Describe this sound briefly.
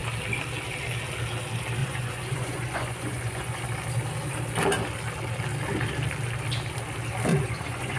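Pork in sauce simmering steadily in a nonstick frying pan.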